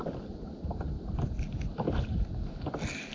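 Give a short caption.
Wind on the microphone and water lapping against a kayak, with scattered small knocks from the rod and reel being handled.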